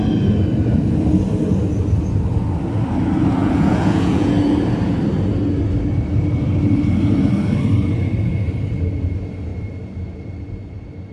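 Régio2N double-deck electric train running past close alongside the platform, its steady rumble fading from about eight seconds in as the last car clears. A thin high whine holds on as the rest dies away.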